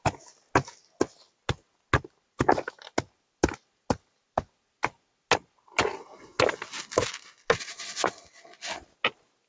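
A hand-held stone knocking and scraping into stony dirt as the ground is dug out, a sharp knock about twice a second, the strokes growing louder in the second half and stopping shortly before the end.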